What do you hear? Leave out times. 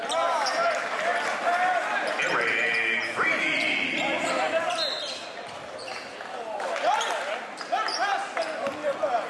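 Live gym sound at a basketball game: many indistinct overlapping voices of spectators and players, with a basketball bouncing on the hardwood court.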